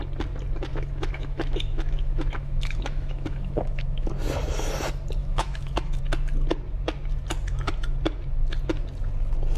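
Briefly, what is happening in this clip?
Close-miked eating of roe-topped shrimp: many small crackles and crunches as the shells are pulled apart and bitten, with chewing.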